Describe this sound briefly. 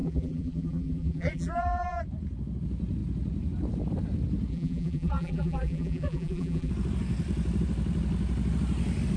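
Motorcycle engines idling in a steady low rumble.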